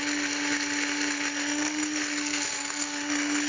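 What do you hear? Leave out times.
Moulinex electric blade coffee grinder's motor running steadily at one pitch with its button held down, the blade grinding leftover bits of coffee beans to a fine powder.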